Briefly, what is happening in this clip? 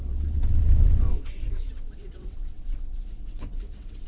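A stuck motorhome's engine running.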